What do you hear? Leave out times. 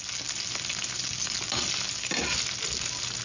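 Cashews and raisins sizzling in hot ghee in a stainless steel pan as they fry toward golden brown, stirred with metal tongs.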